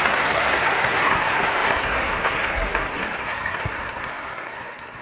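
Audience applauding, fading away over the last couple of seconds and then cutting off abruptly near the end.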